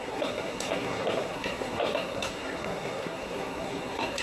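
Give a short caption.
Close-up eating sounds.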